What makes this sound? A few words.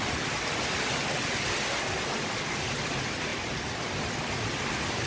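rain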